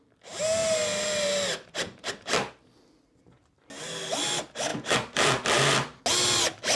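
Cordless drill-driver driving screws into the front edge of an OSB worktop, drawing the panels together. The motor runs for about a second with its whine dropping slightly in pitch under load, then comes a few short bursts, and from about four seconds in a longer stop-start run of several bursts.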